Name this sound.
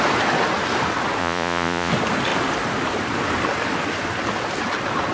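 water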